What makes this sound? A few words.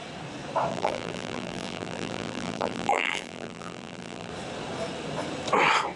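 breathing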